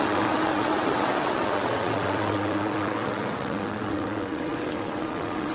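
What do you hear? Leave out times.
Fendt 939 Vario tractor's six-cylinder diesel engine running under heavy load while pulling a deep plough.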